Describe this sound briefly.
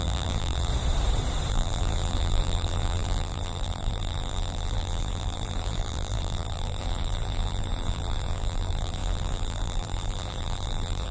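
Insects trilling at night, a continuous steady high-pitched chirring, over a steady low rumble.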